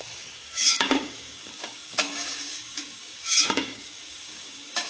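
Fish-egg fritters sizzling in hot mustard oil in an aluminium kadai, with a utensil scraping and stirring through the pan twice, about a second in and again around three and a half seconds, as the fried fritters are scooped out.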